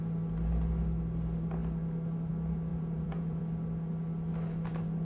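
Steady electrical hum, one low even tone with fainter overtones above it, with a low rumble in the first couple of seconds and a few faint clicks.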